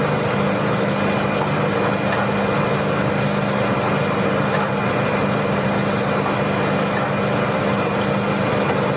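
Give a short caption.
Drum coffee roaster running: a steady hum of its motors and blower, with roasted beans churning in the cooling tray under the rotating stirring arms.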